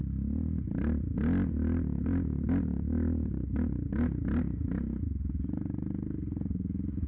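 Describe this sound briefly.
Engine of a Yamaha Raptor 700 sport ATV running on a dirt trail, its pitch rising and falling as the throttle opens and closes. Frequent short clattering knocks and rattles from the machine jolting over bumps and roots.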